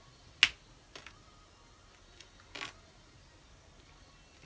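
Small sharp plastic clicks of a diamond painting drill pen tapping the drill tray and pressing resin drills onto the canvas: four clicks, the loudest about a second in and near the end.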